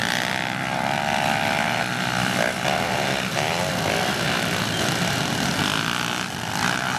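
A pack of pit bikes racing past, many small motorcycle engines buzzing together, with revs rising and falling around two and a half seconds in.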